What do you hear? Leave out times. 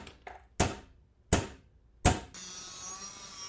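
Impact wrench hammering out the axle carrier's clamp bolts in three bursts.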